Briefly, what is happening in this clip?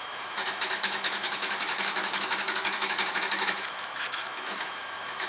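Small hot-air Stirling engine model with a flywheel and belt-driven LED generator running, its piston and crank clattering rapidly over a low hum.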